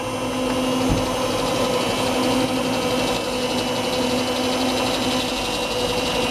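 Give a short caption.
Electric hand mixer running steadily with a constant motor whine, its beaters whipping an egg into creamed butter and sugar.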